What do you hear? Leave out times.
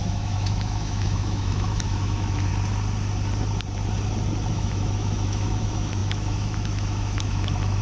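Mahindra Arjun 555 DI tractor's four-cylinder diesel engine running steadily at an even, low drone while hitched to a fully loaded trolley, with a backhoe loader's diesel engine running close by.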